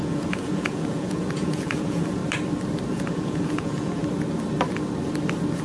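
Hands pressing and moulding soft red clay into a small rounded dish: scattered soft clicks and taps from fingers and the dish, with one sharper click about two and a half seconds in, over a steady low hum.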